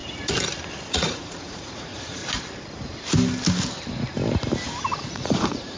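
Long-handled garden hoe chopping into damp soil: a series of sharp strikes about every half second to second. One strike about halfway through is followed by a short, low ringing tone.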